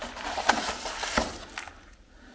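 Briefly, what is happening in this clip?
Old books and papers being handled: paper rustling, with a few sharp taps and clicks.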